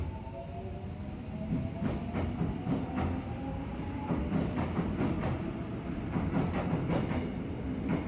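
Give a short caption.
Electric commuter train wheels rolling over a bolted rail joint, making a regular clickety-clack as each wheelset crosses the gap, over a rumble.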